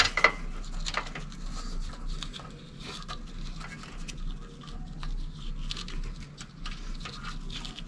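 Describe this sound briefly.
Gloved hands handling wire leads inside a sheet-metal heater housing.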